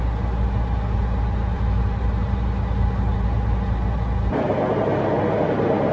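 Freightliner truck engine running with a steady low drone, heard inside the cab on the move. About four seconds in, the sound cuts abruptly to a steady rushing noise without the engine's low hum.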